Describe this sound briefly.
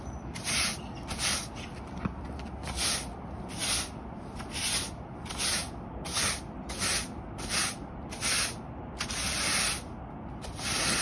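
Hard-bristle push broom sweeping dirt across concrete paving blocks in a steady run of scraping strokes.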